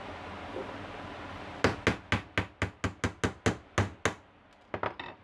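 Hand tool striking a plastic miniature circuit breaker (MCB) case on a wooden board: about a dozen quick, sharp knocks starting about two seconds in, four or five a second, then two or three lighter clicks near the end.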